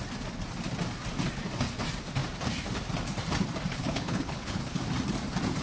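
Many hands and feet thumping on foam grappling mats as a group crawls across the mat on all fours, a quick uneven stream of soft thuds.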